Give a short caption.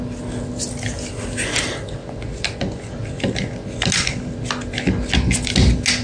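Plastic diesel fuel filter housing from a 1.6 TDCi engine being handled and worked apart in gloved hands.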